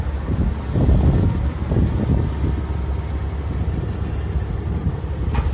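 Wind buffeting the phone's microphone: a low rumble that swells in uneven gusts.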